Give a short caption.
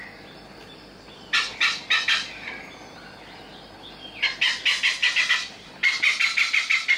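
A male oriental pied hornbill calling.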